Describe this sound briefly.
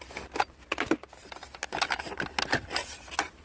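Plastic wiring connector being unplugged and the wires around it handled.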